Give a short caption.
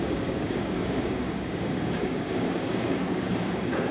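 Crane machinery lifting a packed machine on a strap.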